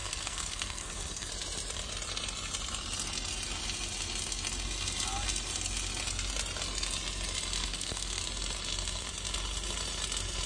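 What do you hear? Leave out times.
Self-shielded flux-core welding arc (Lincoln NR305 5/64 in wire) crackling steadily without a break as a weld bead is run.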